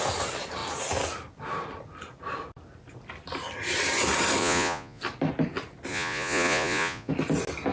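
Ramen noodles being slurped and chewed: several long noisy slurps, the longest about three and a half to four and a half seconds in, with small clicks and knocks between.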